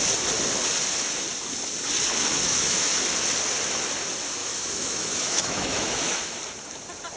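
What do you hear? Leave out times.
Sea water washing and lapping in the shallows, with wind buffeting the microphone.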